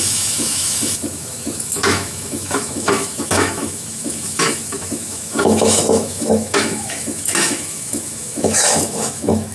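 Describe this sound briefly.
Metal spoon scraping and knocking against a steel kadai and a steel tray as thick coconut barfi mixture is scooped out and pressed flat.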